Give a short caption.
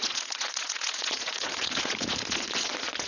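Hard plastic bubble wrap squeezed and rubbed by hand, giving a dense, continuous crinkling and crackling.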